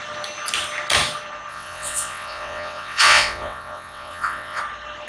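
Handling clicks as USB plugs are pulled apart and a small USB tester is set down on a plastic cutting mat: a few sharp clicks, with louder knocks about half a second in and about three seconds in.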